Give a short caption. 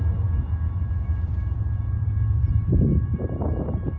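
Diesel freight locomotive's multi-chime air horn sounding a series of blasts, long ones with a few short ones between, in the long-long-short-long pattern of a grade crossing warning, over the low rumble of the approaching train.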